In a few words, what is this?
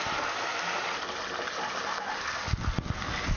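frying food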